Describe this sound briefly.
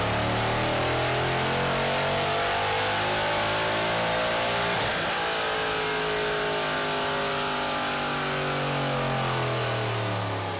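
Mercedes-Benz E63 AMG V8 running on a chassis dyno during a power run after ECU mapping.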